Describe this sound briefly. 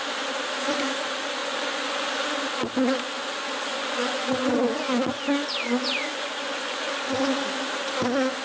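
Honey bees buzzing in a steady, wavering hum around an open hive. Scattered sharp wooden knocks and clicks come from the frames being slid and set back in the hive box.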